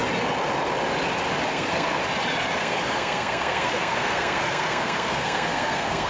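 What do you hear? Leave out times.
Electric locomotive's horn sounding through heavy rain: one long blast, a short break.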